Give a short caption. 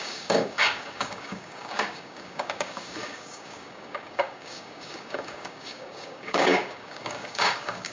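Hand work on an ASUS G73 laptop: a string of irregular sharp clicks and knocks of plastic and metal parts being handled.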